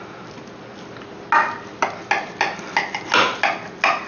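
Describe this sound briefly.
Sharp kitchen knife cutting seitan dough in a glass baking dish: runs of short clicks and scrapes as the blade presses through and meets the glass bottom, with brief pauses between cuts.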